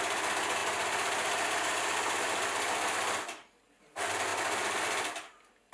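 Electric sewing machine stitching fabric: it runs steadily for almost four seconds, stops for about half a second, then runs again for about a second and a half before stopping.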